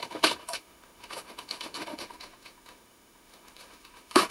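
Box cutter slicing along the sealed edge of a cardboard box: faint, rapid scratchy clicks, with a louder snap about half a second in and another near the end.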